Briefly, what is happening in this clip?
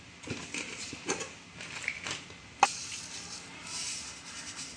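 Seasoning granules sprinkled from a spoon onto raw quail in a stainless steel bowl: faint scattered pattering and light clicks.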